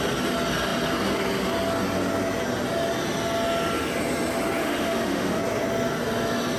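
Vacuum cleaner running steadily, a continuous rushing of air over a motor's steady whine.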